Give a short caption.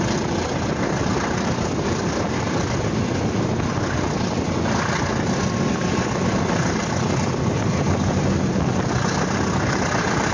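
Long-distance passenger train running at speed, heard from the vestibule by the door: a steady rush and rumble of wheels on rails and air.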